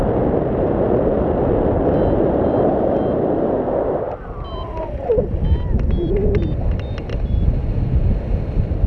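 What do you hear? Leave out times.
Wind rushing over the microphone of a paraglider in flight, a loud, steady buffeting. Over it come two runs of quick high beeps from a paragliding variometer, the climb tone that signals rising air: the first early on.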